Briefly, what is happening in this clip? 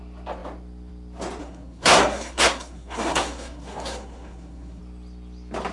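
Irregular metal clanks and knocks of hand tools and loose parts as the radiator support of a 1981 Ford Bronco is unbolted, some strikes short and sharp, others ringing briefly.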